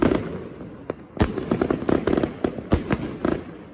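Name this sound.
firework cake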